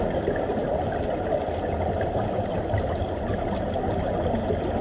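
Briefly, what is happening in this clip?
Steady, muffled underwater rushing noise picked up through a camera's waterproof housing, with a faint hiss a few times.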